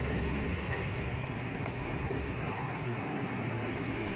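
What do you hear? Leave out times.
Steady rumble of road traffic passing close by.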